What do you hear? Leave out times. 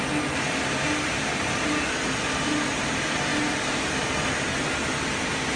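High-speed ten-head CNC mortising machine running, its spindles cutting mortises in wooden frame parts.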